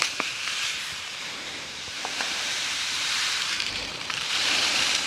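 Dry cure granules pouring from a paper packet into a small stainless-steel cup: a steady rushing hiss that eases off about one and a half seconds in and swells again after the midpoint.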